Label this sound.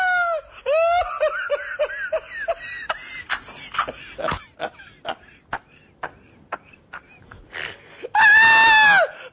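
scream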